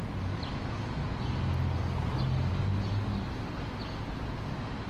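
Outdoor background ambience: a steady low rumble that swells briefly in the middle, with faint, short, high chirps about once a second.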